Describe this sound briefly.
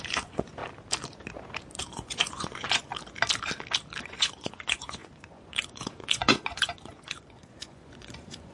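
Close-miked eating of Buldak spicy stir-fried instant noodles.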